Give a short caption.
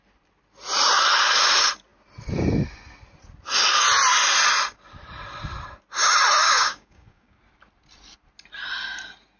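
Plastic containers of mothballs being handled.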